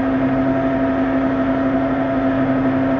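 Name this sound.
ice cream maker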